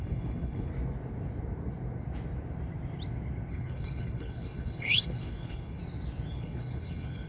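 Saffron finches chirping in short high calls. There is one loud rising whistle a little past halfway, over a steady low rumble.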